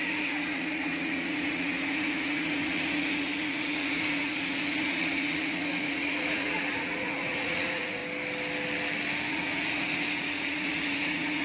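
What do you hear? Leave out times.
Cordless electric fabric scissors running steadily while cutting thick mat material: a constant motor whine with a hiss from the cutting blades.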